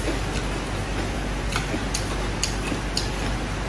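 Close-miked chewing of instant noodles with the mouth closed: faint, irregular little clicks and smacks a few times over the span.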